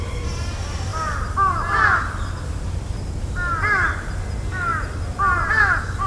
Zushiokukachōchō, Yamashina-ku, Kyōto-shi, Kyōto-fu, Japonia - gate in the forest
ambience in a forest on a rainy day. you can also hear a metal gate being open. (roland r-07)